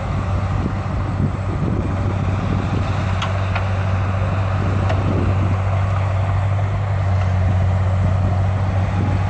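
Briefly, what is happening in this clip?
Komatsu crawler bulldozer's diesel engine running with a steady low drone.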